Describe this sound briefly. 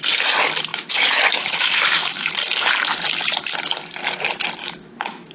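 A spoon stirring dry pasta shells into tomato sauce and cheese in a slow cooker's stoneware crock.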